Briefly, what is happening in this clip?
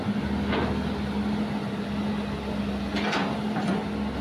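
Hitachi Zaxis 200 excavator's diesel engine running with a steady hum.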